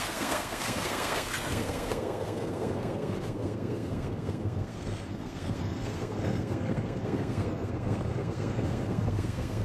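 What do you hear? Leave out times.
Wind buffeting the microphone over the rush and splash of water along the hull of a sailboat under way in choppy water.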